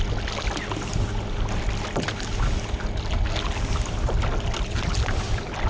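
Kayak being paddled: water dripping and splashing off the paddle blades in many small irregular ticks, over a steady low rumble of wind on the microphone.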